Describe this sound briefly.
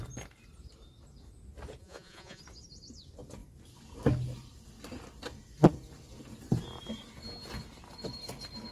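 Scattered clunks and knocks from a plastic jerry can being handled while diesel is poured into a skid-steer loader's fuel tank.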